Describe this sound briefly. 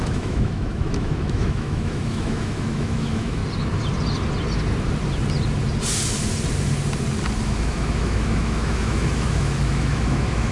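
Open-top tour bus driving along, its engine running steadily under road and air noise heard from the open top deck.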